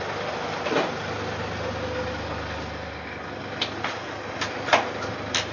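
Mercedes-Benz van idling. From about three and a half seconds in come a run of sharp clicks and knocks at its open sliding door, the loudest near the end.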